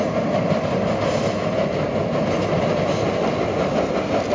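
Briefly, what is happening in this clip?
A DE10 diesel locomotive hauling five 12-series passenger coaches crosses a steel truss railway bridge. Its engine runs while the wheels clatter over the rail joints and the steel bridge deck.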